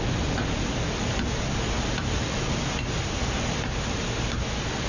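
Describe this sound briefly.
Steady rush of a waterfall and the flowing stream below it.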